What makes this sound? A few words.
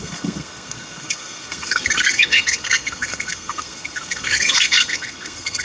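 parrot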